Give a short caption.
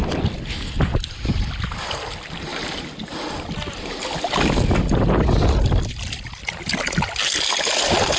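Wind buffeting the microphone over water lapping and sloshing on a shallow reef, with splashing from a hooked fish thrashing at the surface.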